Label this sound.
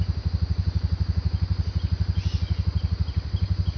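UTV engine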